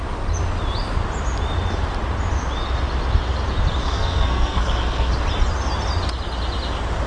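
Small songbirds singing in a pine and birch wood: scattered high whistled notes, some sliding up or down, then a fast repeated trill from about halfway through. Underneath runs a steady rustle of leaves in the wind with a low rumble.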